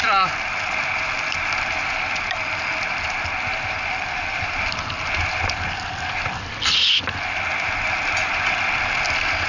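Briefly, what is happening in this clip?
Wheels of a dog-training cart rolling over a rough dirt track with a steady rolling hum and scattered rattles and knocks from the rig.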